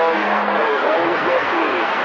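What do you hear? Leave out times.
CB radio receiver on channel 28 playing distant long-range skip signals: loud static with faint, garbled, overlapping voices and a few short clusters of steady whistle tones.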